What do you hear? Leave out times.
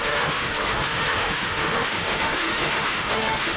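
Ruston Hornsby stationary diesel engine running steadily, its even, repeating mechanical beat going without a break.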